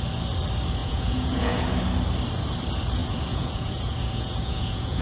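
Compressors of refrigerated containers starting up, heard from about 200 feet away: a faint sudden bang about one and a half seconds in and a louder one near the end, each with a short low ringing after it, over a steady mechanical hum.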